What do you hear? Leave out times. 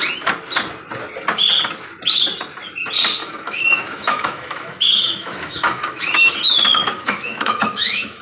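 Many domestic canaries in wire cages chirping with short call notes that overlap throughout, with scattered light clicks and wing flutters as they hop about.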